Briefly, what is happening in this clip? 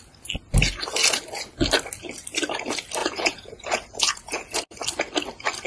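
Close-miked chewing and biting of cheese-topped pizza, with wet mouth sounds and many quick clicks and crackles.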